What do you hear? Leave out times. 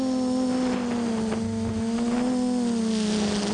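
Electric motors and propellers of a multirotor drone whining steadily in flight.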